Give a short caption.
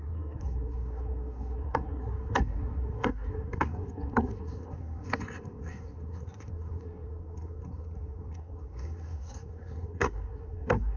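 Sharp knocks of a camp axe's steel bit tapping and biting into a small log on a chopping stump, coming in irregular groups of two to six, over a low steady rumble.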